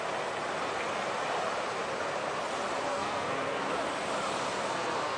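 Tsunami flood water surging through a coastal town, a steady rushing noise with no separate crashes or impacts standing out.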